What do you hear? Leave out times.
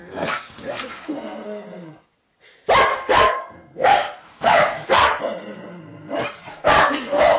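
A dog barking over and over at its own reflection in a mirror.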